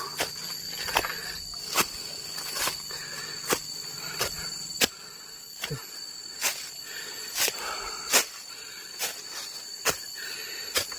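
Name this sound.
footsteps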